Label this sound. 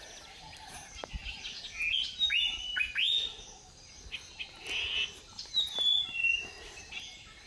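footsteps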